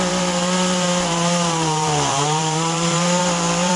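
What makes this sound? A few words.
chainsaw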